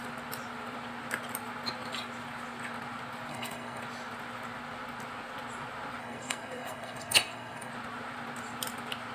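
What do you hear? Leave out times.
Spoon and fork clinking and scraping against a plate during a meal: scattered light clicks.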